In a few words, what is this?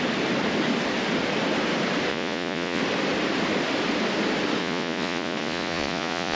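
water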